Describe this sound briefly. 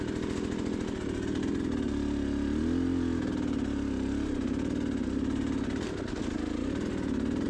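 Dirt bike engine running at low revs.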